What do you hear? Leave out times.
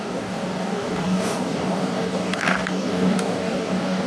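Steady low hum of room air conditioning.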